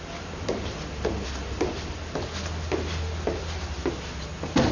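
Footsteps on a hard floor, about two a second, then a single loud bang near the end.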